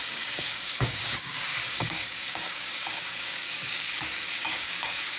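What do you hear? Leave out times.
Green beans and pork stir-frying in a nonstick wok: a steady sizzle, with a wooden spatula scraping and knocking against the pan several times.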